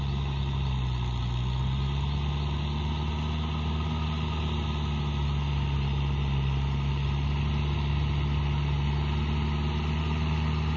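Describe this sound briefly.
Kubota tractor's diesel engine running steadily while pulling a leveling board through a flooded, muddy paddy. The engine note dips and recovers several times under the drag and grows louder as the tractor comes close.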